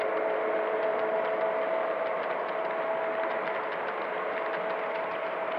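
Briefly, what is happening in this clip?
O scale model trains running on the track: a steady electric motor and gear whine with a rumble of wheels and light clicking over the rail joints, as a tank car train passes on the next track.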